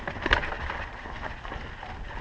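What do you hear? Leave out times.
Mountain bike descending a dirt singletrack: a steady rumble of tyres and wind, with sharp knocks and rattles from the bike over rough ground.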